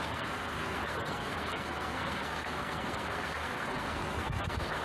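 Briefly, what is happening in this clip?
Steady rain falling on a window, an even hiss with scattered drops ticking.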